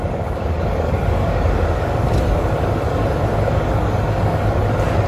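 Manual lathe running, its chuck spinning, with a steady hum from the motor and spindle drive.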